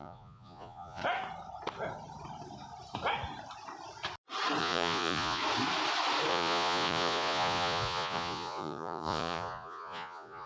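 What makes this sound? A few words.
dog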